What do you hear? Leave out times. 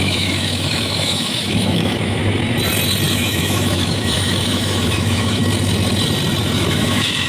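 Homemade table saw running: a 1 HP electric motor turning a circular saw blade's shaft by V-belt.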